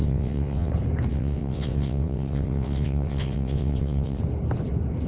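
Kitten chewing and licking wet pâté cat food from a plate: a run of small, irregular wet clicks and smacks, over a steady low hum.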